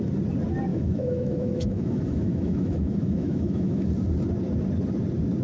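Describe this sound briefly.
Inside the cabin of an Airbus A320-214 climbing out just after takeoff: a steady low rumble from its CFM56 engines at climb thrust and the rush of air past the fuselage.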